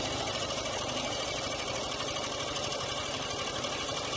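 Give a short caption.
Dnepr MT-9 sidecar motorcycle's flat-twin engine running while riding.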